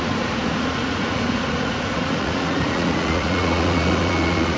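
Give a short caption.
Natural-gas Peterbilt 320 front-loader garbage truck with an Amrep body running.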